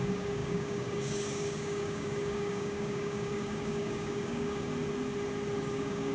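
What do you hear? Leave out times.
Inside a moving Trolza-5265 Megapolis trolleybus.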